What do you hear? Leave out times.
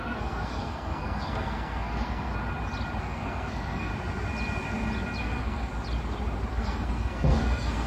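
Two DFB-class diesel-electric freight locomotives approaching from a distance: a low engine rumble that grows steadily louder.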